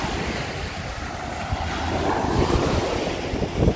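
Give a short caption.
Small sea waves breaking and washing up over sand.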